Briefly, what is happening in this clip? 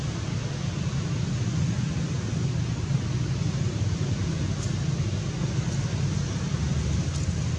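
Steady outdoor background noise: a low rumble with an even hiss over it, and no distinct events.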